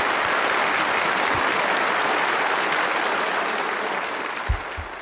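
Audience applauding, dense at first and then gradually dying away.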